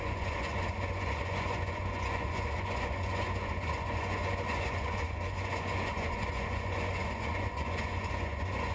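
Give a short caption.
A 600-cubic-inch V8 race engine idling with a steady deep rumble, heard from inside the stripped cockpit.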